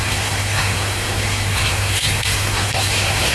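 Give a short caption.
Several faint, sharp snips and clicks of a small fly-tying blade or scissors trimming stray fibres on a streamer fly held in the vise.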